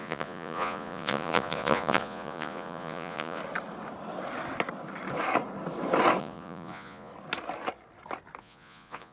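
Skateboard wheels rolling over concrete, with several sharp clacks of the board. The rolling dies away about seven and a half seconds in.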